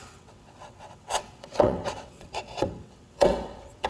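Bench chisel pressed down into hardwood along the edge of a hinge-mortise jig, scoring the corners of a freshly routed mortise. It makes a series of short, sharp crunches and taps, about seven over three seconds, starting about a second in.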